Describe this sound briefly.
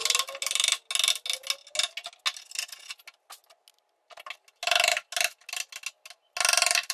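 Mallet blows on a chisel, knocking the bark off the live edge of a raintree slab, with the bark cracking and splintering away. The strikes come in quick, uneven runs broken by short pauses.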